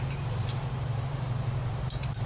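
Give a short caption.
Light metallic clicks and ticks of a thin wire grill frame being handled and fitted.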